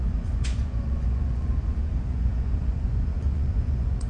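Steady low electrical hum from the recording setup, with a single sharp mouse click about half a second in and a faint tick near the end.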